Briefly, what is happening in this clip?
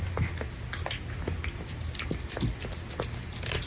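A cat chewing and licking wet canned sardine food off a paper plate: faint, irregular wet clicks and smacks, with a few sharper ones.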